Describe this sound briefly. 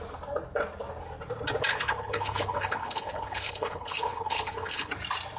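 Hand ratchet wrench clicking in quick runs of strokes as the bolts of a new upper suspension control arm are tightened.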